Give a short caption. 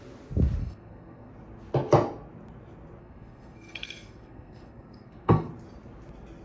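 Knocks and taps of a tablet in its case and other small things being handled and set down on a hard desk.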